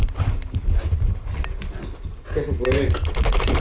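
A dog running through a house after a bath, recorded from a camera strapped to its back: rapid clicks and knocks of claws and footfalls on the floor, with the mount rattling. A short wavering vocal sound comes about two and a half seconds in, and a louder, busier rush of noise fills the last second.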